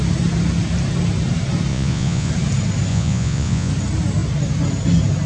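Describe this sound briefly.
A steady low background rumble, much like distant traffic, with a few faint clicks scattered through it.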